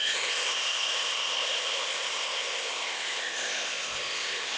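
Fein KBM 50 Auto magnetic core drill motor starting up with a rising whine and running steadily. Through the second half its pitch falls steadily as the motor winds down, cut out by the drill's acceleration sensor when the machine is tipped sideways.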